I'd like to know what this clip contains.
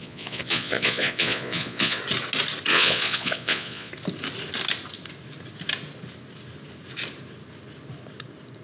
Sound effects > Animals
Dog Snorts & Feet on Hardwood Floor
The sound of a dog making snorting sounds and her feet tapping on a hardwood floor. Recorded with Sound Devices Mix Pre-3 and a Wildtronics Parabolic Microphone. on 11/19/23. Filtered with GoldWave Rest in peace, Maggie. 11/28/25.